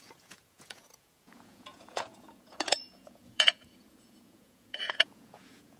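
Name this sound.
water pouring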